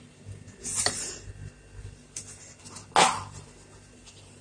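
A plate and a wire cooling rack handled while a cake is turned over onto the plate: a soft scrape about a second in, then one sharp knock a little after three seconds as they are set down on the counter.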